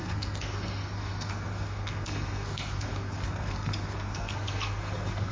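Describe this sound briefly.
Forks and spoons clinking and scraping against plates and a glass bowl as several people eat.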